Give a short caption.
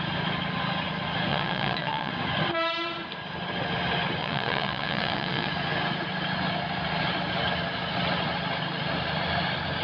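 Steady running noise of the Batara Kresna diesel railbus moving along a street, heard while keeping pace beside it: a low engine drone under a constant rushing noise.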